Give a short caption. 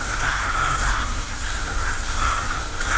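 Inline speed skates rolling on asphalt.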